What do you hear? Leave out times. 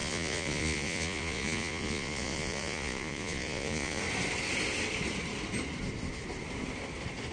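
Freight train of open high-sided wagons rolling past close by, the wheels clattering steadily over the rail joints with a high squeal running over the top.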